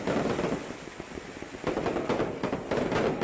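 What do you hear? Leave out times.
Fireworks display.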